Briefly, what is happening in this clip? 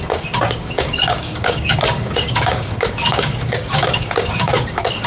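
A carriage horse's hooves clip-clopping on a paved road at a steady walk.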